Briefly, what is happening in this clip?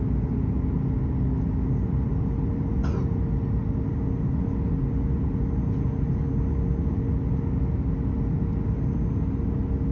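Cabin noise of a Boeing 737 MAX 8 on final approach: its CFM LEAP-1B turbofans and the rushing airflow make a steady, loud noise with two steady humming tones through it.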